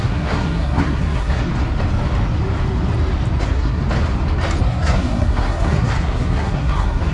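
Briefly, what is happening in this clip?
Vietnam Railways covered freight wagons rolling past close by: a steady low rumble of steel wheels on the rails, with many quick clanks and rattles from the wagons.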